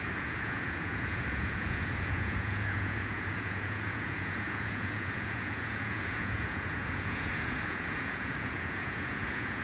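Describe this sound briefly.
Steady wind hiss through the pine treetop, with a few faint, short bird chirps.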